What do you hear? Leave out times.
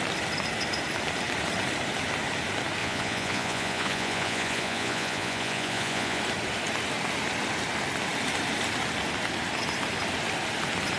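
Steady rushing of a swollen, muddy river in flood, mixed with falling rain: a constant, even hiss of water with no change throughout.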